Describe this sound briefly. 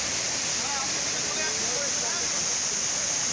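Waterfall: a steady, loud rush of water pouring over rocks, with faint voices of people underneath.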